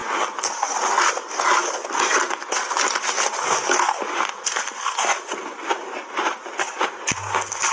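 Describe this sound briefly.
Close-up crunching and chewing of a frozen ice cake, a dense continuous run of crisp crackles and crunches as the ice breaks between the teeth.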